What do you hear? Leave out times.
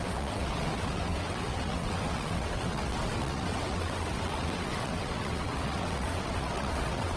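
Road traffic noise in the rain: a steady hiss of tyres on wet road.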